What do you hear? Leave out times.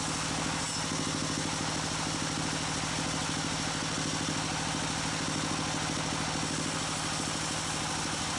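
Large band sawmill running, its band saw blade cutting through a thick timber slab with a steady, dense rushing noise over the machine's constant low hum.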